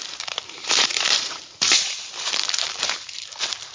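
Footsteps and brushing through dry leaf litter and undergrowth, an irregular rustling and crackling with the loudest crunch about a second in.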